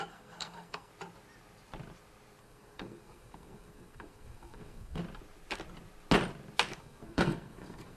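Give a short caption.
A perforated tab on the radiator assembly being worked back and forth with pliers and broken off: a run of light clicks and ticks that grows louder.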